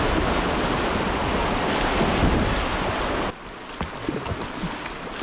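Loud, steady rush of whitewater rapids with wind noise on the microphone. About three and a half seconds in it drops off abruptly to quieter moving water with a few small splashes.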